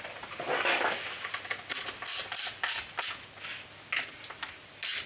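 Small ratchet clicking in short runs, about three clicks a second, as it is swung back and forth to snug down the cylinder head bolts on a small air compressor pump. There is a brief scrape of metal about half a second in.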